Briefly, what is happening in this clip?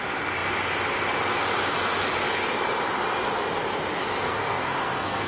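Boeing 747-400's four Rolls-Royce RB211 turbofans running at taxi power, a steady jet rush with a faint high whine.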